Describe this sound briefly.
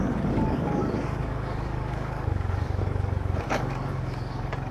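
A motorcycle running along a road.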